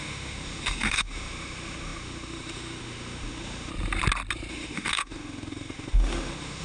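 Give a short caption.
Dirt bike engine running on a rough woods trail, its revs rising and falling several times, with sharp knocks and clatter from the bike over the bumpy ground.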